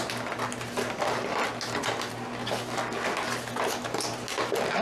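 A small cardboard box being handled and opened by hand: a run of light clicks, taps and scrapes of cardboard flaps and packaging.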